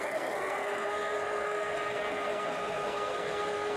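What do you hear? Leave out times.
O-gauge model trains running on three-rail track: a steady whirring of motors and wheels rolling on the rails.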